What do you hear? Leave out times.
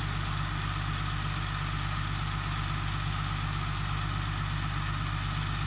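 Heavy construction machine's engine running steadily at even revs: a continuous low drone that doesn't rise or fall.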